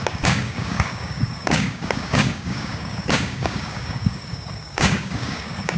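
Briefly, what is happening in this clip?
Aerial firework shells bursting in rapid succession, close up.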